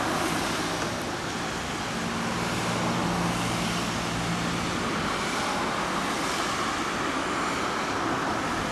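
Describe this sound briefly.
Road traffic going by on a street: several vehicles pass one after another, each swelling up and fading away.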